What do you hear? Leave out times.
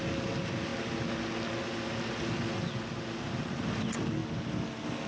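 Wind rumbling on the microphone over a steady motor hum.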